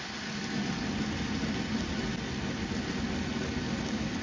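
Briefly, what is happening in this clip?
Chicken pieces simmering in a thick, reducing sauce in a pot, with a steady machine-like hum over the bubbling and a few light clicks of chopsticks against the pot.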